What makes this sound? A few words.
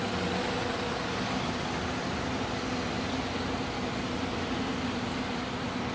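bus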